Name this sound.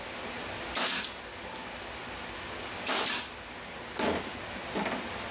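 nail gun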